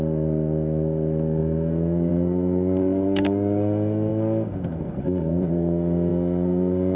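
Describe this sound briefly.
2008 Yamaha FZ6 Fazer's inline-four running through a free-flowing custom exhaust.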